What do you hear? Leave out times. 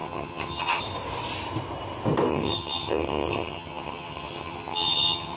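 Knocks and clicks from the plastic and metal frame of a partly dismantled laser printer being handled and tipped over.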